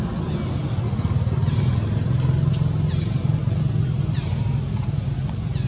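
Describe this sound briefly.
Steady low hum of a running motor engine.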